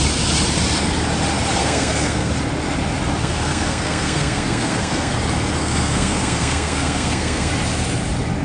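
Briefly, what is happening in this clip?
A 4x4's engine running steadily, heard from inside the cab as it drives through floodwater. A rushing hiss of water spray from the tyres swells and fades in stretches.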